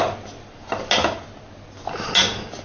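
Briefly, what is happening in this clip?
Hands kneading wheat-flour chapati dough in a bowl: a few faint, irregular knocks and slaps as the dough is pressed and turned against the bowl.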